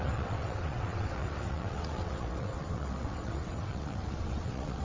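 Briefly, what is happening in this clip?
Steady high-pitched chorus of insects trilling, with a low rumble underneath that slowly fades away.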